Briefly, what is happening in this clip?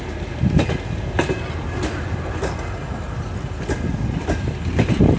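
Passenger coaches of a departing train rolling past, their wheels clicking and thudding over the rail joints.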